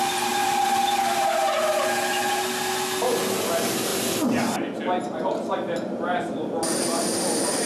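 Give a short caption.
Pneumatic riveting gear at work: a steady loud rush of compressed air.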